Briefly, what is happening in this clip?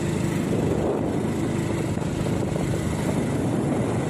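A vehicle driving steadily along a road: a continuous engine drone with road noise.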